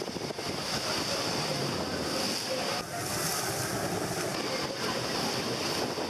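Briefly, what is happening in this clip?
Moving river cruise boat: a steady rush of water and wind noise on the microphone.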